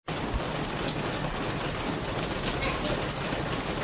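Steady rain falling, starting after a brief gap of silence at the very start.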